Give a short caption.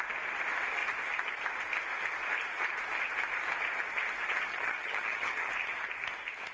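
A large audience clapping continuously.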